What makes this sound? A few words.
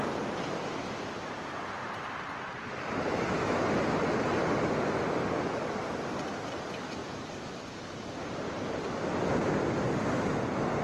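ocean waves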